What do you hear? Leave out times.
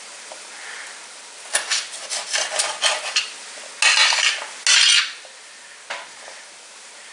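Kitchen knife cutting an orange bell pepper into strips on a cutting board: short clusters of quick knife taps.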